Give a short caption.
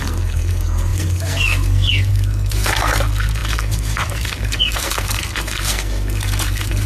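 Water trickling and sloshing in wet mud as hands work around a tube-well pipe.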